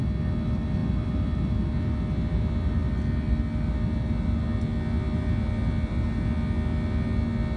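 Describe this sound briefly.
Boeing 737 jet engines at takeoff thrust, heard inside the cabin over the wing: a steady, loud roar with a held hum and fainter whines on top.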